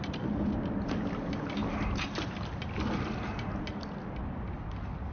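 Water sloshing against a plastic kayak hull, over a low steady rumble, with scattered light clicks and knocks.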